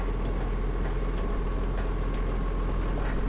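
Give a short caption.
Tractor diesel engine running steadily at low speed while it pushes a combine header trailer, with a few sharp metallic clanks from the trailer and ramps.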